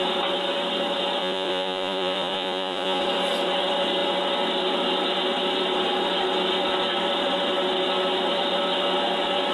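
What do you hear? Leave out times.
Metal lathe running steadily, its three-jaw chuck spinning a short round workpiece, with an even motor-and-drive hum.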